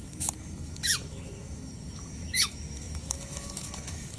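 Baby macaque giving short, high-pitched squeaking calls, about four of them, two sweeping sharply downward. These are the calls of an infant separated from its mother, calling for her.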